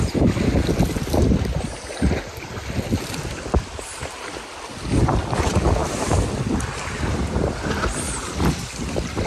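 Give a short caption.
Wind buffeting the microphone on an open boat at sea: an uneven low rumble that swells into louder gusts a couple of times.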